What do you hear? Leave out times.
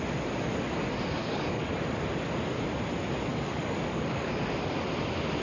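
Rushing water of a river waterfall and its rapids: a steady, even noise with no pauses.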